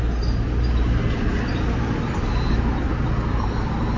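Steady low hum of an engine running, over a faint background haze with a few small ticks.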